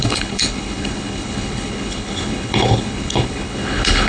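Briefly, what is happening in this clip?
Scattered faint clicks and taps of steel tweezers on a brass lock cylinder and on small pins set down on a plastic pin tray.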